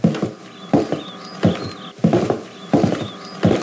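Footsteps on a wooden floor, walking at an even pace: a firmer step about every two-thirds of a second, each with a lighter tap right after it.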